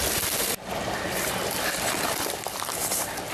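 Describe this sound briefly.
Steady trickle of running water, with a few soft clicks and brief swells in level.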